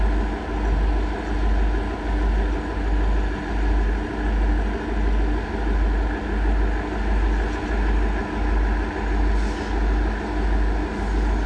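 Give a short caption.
Two EMD G26 two-stroke diesel-electric locomotives working hard together to start a heavy freight train from a stop.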